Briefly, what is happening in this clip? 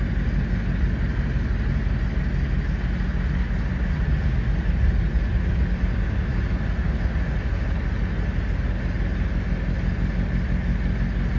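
Steady low rumble and hum of a moving vehicle, heard from inside it.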